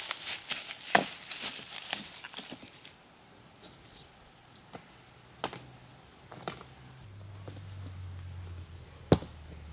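Sharp knocks, a quick run of them in the first three seconds, then a few single ones, over a steady high insect buzz that comes in after about three seconds.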